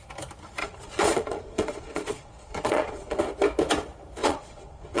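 Irregular clicks and knocks, about nine in all, as the plastic body shell of a Traxxas Slayer Pro 3.3 RC truck is handled on a plywood bench. The loudest come about a second and about three seconds in.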